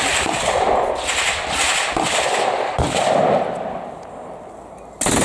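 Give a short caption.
MG 42 machine gun, chambered in 7.92×57 mm, firing bursts at its very fast rate of about 1,500 rounds a minute. Gunfire runs through most of the stretch.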